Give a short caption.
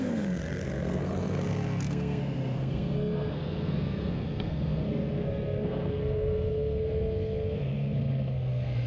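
Several sportbike engines running and revving as a group of motorcycles pulls away.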